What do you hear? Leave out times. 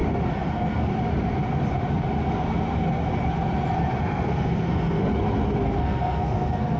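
Inside an SMRT C151 (Kawasaki–Kinki Sharyo) metro train on the move: a steady rumble of wheels on rail, with a traction motor whine that falls slowly in pitch as the train slows.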